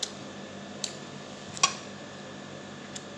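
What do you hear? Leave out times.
Eating sounds over a steady background hum: about six short, sharp clicks and smacks from chewing and from fingers picking rice off a plate.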